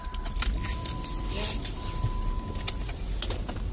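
Low rumble of a car's cabin while riding, with a thin steady high tone that stops about three seconds in and a couple of sharp clicks near the end.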